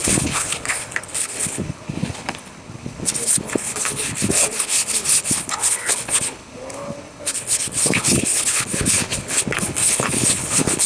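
A hand brush scrubbing grime off the wet, oily timing-gear end of a Toyota 2C diesel engine: quick, rough strokes in irregular runs, easing off twice for a moment.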